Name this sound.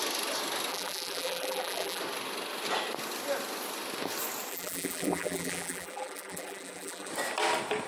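reversing alarm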